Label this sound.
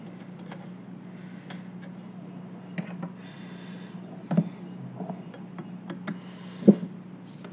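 hammer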